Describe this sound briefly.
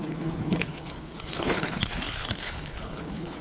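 A swarm of wild honeybees buzzing close around the microphone as their exposed cliff comb is disturbed: a steady low hum under a hiss, with scattered sharp ticks.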